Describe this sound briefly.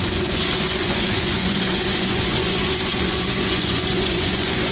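Giesen W15 drum coffee roaster running with a steady hum under a continuous rushing hiss of coffee beans pouring.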